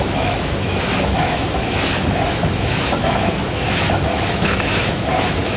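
Hand air pump worked in steady strokes, a rush of air about twice a second, pushing air into an inflatable pool.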